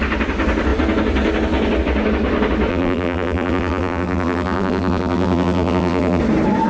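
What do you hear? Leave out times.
Steam locomotive approaching and passing close by, its rhythmic running noise growing steadily louder.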